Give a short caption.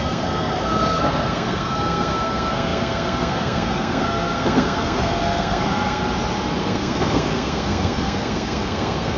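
Tobu 20400 series electric train running, heard inside the passenger car.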